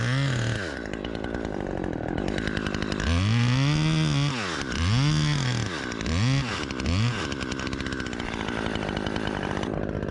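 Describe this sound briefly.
Gas chainsaw cutting through the trunk of a white fir to top the tree.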